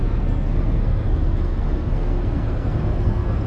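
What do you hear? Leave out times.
Steady low rumble of a running motor vehicle with no distinct events, and a faint hum that comes and goes over it.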